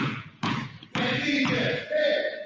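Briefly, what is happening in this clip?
Basketball bounced on a hardwood gym floor by the shooter at the free-throw line before the shot.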